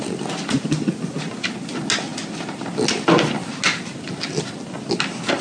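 Scattered light clicks and taps at irregular intervals over a faint rustle, from a French bulldog fidgeting with its claws on a wooden tabletop.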